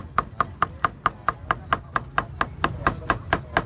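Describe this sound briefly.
Cleaver chopping grilled pork on a thick round wooden chopping block.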